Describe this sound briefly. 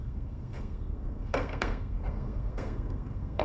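Scattered light clicks and knocks as hands work the plastic air filter housing of a BMW E90 loose after its bolts are out, over a low steady hum.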